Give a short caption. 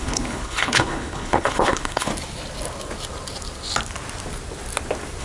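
Cut paper puzzle pieces being slid and laid down on a hard tabletop: scattered soft taps and paper rustles.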